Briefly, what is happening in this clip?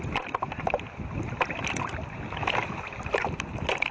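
Lake water sloshing and lapping against a camera held at the surface during a swim, with frequent short, sharp splashes and a low rumbling wash.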